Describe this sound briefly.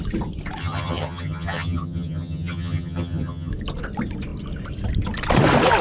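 Water trickling and sloshing as a mulloway (jewfish) is held in the water beside the boat for release.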